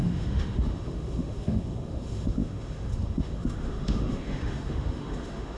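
Footsteps on a concrete floor, an irregular series of low thumps about one to two a second, with low rumble from a hand-held phone being carried.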